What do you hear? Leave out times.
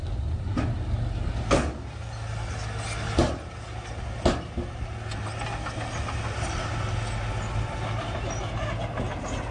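Heavy diesel earthmoving machinery running steadily with a low drone.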